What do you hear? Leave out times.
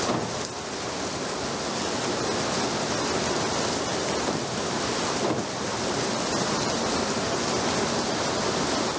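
Water pouring onto a turning overshot water wheel makes a steady loud rush.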